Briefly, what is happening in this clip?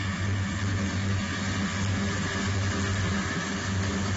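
Case IH tractor mowing grass with a front-and-side disc mower combination, its engine running steadily under load.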